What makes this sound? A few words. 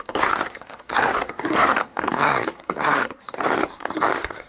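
footsteps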